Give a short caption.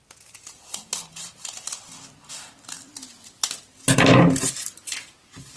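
Paper handling: a thin old book page being folded and creased, with scissors snipping through the folded paper. The noise is irregular.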